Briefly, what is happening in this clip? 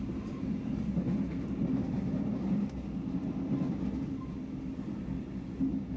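Steady running noise of a moving sleeper train heard from inside the carriage: a continuous low rumble of wheels on rails.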